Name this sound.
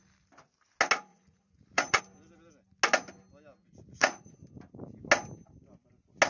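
hammer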